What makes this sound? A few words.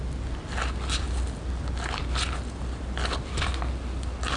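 dough kneading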